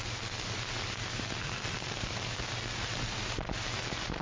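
Surface noise of an old optical film soundtrack with no program sound: a steady hiss and crackle over a low hum, with scattered clicks, then two louder thumps near the end.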